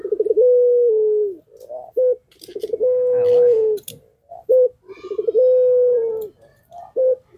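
Barbary dove (puter pelung) cooing over and over, about four times. Each coo opens with a short note and a quick stutter of pulses, then a long held tone that dips slightly at the end.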